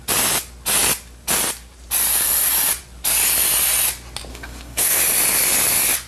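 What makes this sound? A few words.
aerosol spray can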